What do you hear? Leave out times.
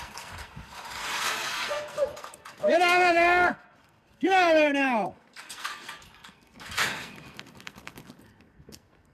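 Range cattle mooing and bawling.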